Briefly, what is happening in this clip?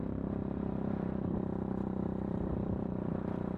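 Small motorcycle engine running steadily while riding on a gravel road.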